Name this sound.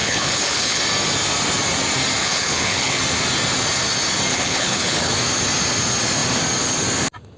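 angle grinder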